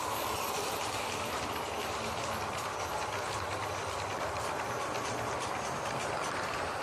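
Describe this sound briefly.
LGB garden-scale model train, led by a U-Lok narrow-gauge steam locomotive model, rolling past on its brass track. A steady running hum comes with irregular sharp clicks from the wheels and wagons on the rails.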